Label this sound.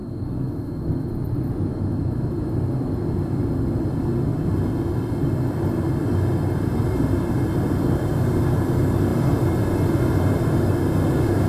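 propane burner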